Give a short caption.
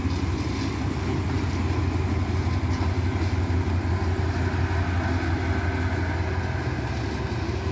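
Freight train of loaded hopper wagons rolling past, wheels clicking over the rail joints.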